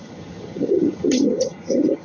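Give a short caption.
Pigeon cooing.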